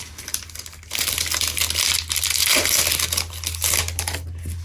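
Crinkling of a foil booster-pack wrapper being handled, in irregular crackles that grow loudest just before the three-second mark and die away near the end, over a faint steady low hum.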